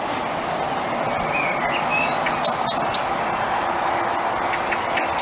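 Wild birds chirping: short, high, quick notes in brief runs, a cluster about two seconds in and another near the end, over a faint steady background hiss.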